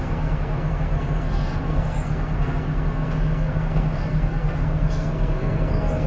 Croatia, Ferry - Rapska Plovidba
Sony PCM-D50 wide